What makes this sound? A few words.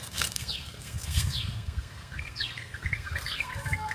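bird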